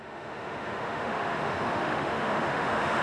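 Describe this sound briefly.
Road traffic.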